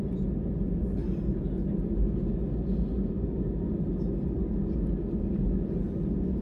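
Steady low rumble of an Airbus A320's engines and airflow heard inside the passenger cabin, even and unchanging.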